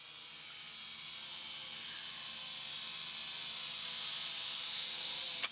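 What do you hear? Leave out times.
Small quadcopter drone's propellers spinning up at launch.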